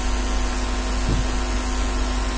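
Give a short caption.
Steady low electrical mains hum with faint hiss on the microphone line.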